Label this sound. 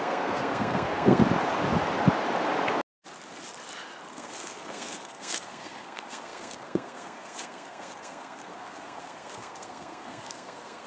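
leaves rustling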